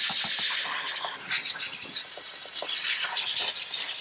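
Chief steam cleaner hissing as steam jets from its brush-tipped nozzle, with the bristles scrubbing and scraping against engine-bay parts. The hiss is strongest for about the first second, then drops away under the uneven scrubbing strokes.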